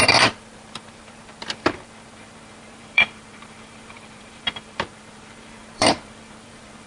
Splat! Cakes N Such - The Pulling of Espresso Shots
This is an audio recording of tamping fresh espresso grounds, pulling the shots, and then pouring them into a cup. This audio was captured in a small building in the morning.
Georgia, United States of America, 21 February 2020, ~10:00